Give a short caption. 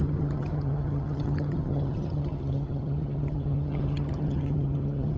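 A steady low engine hum with a few light clicks and taps over it.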